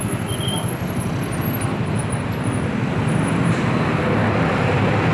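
Sinar Jaya coach bus approaching and passing close by, its engine and tyre noise growing louder over the last couple of seconds, over steady road traffic.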